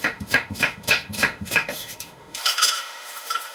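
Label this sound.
knife chopping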